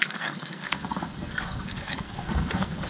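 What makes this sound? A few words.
kayak paddle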